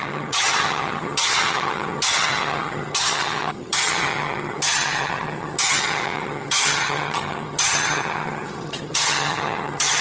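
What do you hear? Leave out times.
Hand hammer blows on hot steel.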